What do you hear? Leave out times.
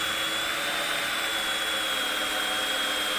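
Cordless drill boring a hole through a kayak's plastic hull.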